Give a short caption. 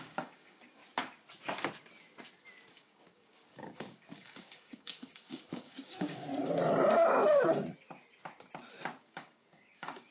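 Staffordshire bull terrier moving about close to the phone on a tiled floor, with many short clicks and scuffles.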